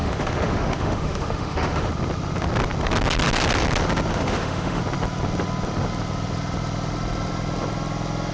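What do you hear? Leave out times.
Motor vehicle engine running at low speed, its pitch slowly rising and falling with the throttle over a steady low rumble.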